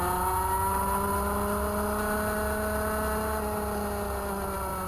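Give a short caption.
Rotax Max 125cc two-stroke kart engine running on track, heard onboard. Its pitch dips through a corner, climbs slowly along the straight.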